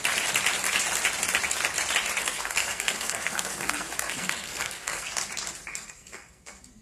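Audience applauding, strong for about six seconds and then dying away.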